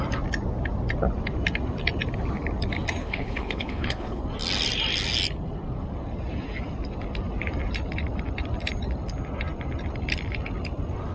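Small clicks and light rattles of fishing tackle handled close to the microphone, over a steady low wind rumble. A short rustling scrape comes about four and a half seconds in and again at the very end.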